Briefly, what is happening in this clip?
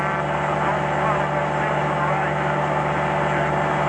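Light aircraft engine droning steadily at cruise, heard loud from on board in flight.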